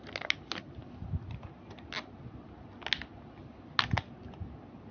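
Light handling noise from a Beyblade booster's plastic packaging: a few short, sharp clicks and crinkles, a small cluster in the first second and then single ones about a second apart.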